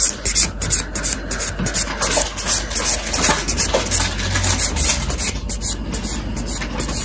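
Nail file rubbed back and forth over gel nails in quick scratchy strokes, about three a second, filing off the cured top coat.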